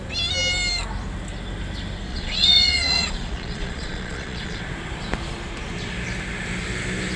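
Calico cat meowing twice, about two seconds apart, the second meow louder.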